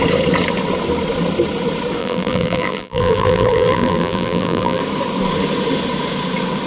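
Muffled underwater rumble and bubbling picked up by a camcorder in an underwater housing, with a faint steady whine underneath. The sound cuts out for an instant about three seconds in, then swells briefly.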